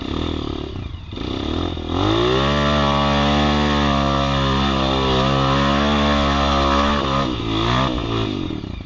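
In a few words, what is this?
motorcycle engine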